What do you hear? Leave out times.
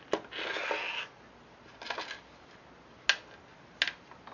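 Wristwatches being handled: sharp clicks and taps of metal watch cases and strap buckles set down on a cutting mat, with a few short bursts of rubbing as the fabric and leather straps are slid and fastened.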